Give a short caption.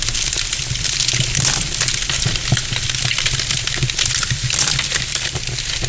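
Wood fire in a fireplace crackling: irregular sharp pops and snaps over a soft hiss, with a low steady hum underneath.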